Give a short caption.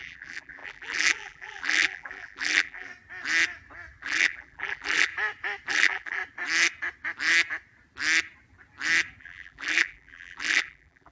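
Mallard ducks quacking.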